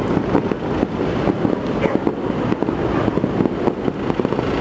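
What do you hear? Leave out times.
Fireworks going off in a dense, continuous barrage of rapid pops and bangs.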